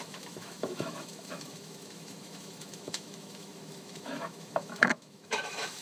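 A spatula stirring and scraping food in a hot nonstick frying pan over a faint sizzle, with several sharp knocks of the spatula against the pan.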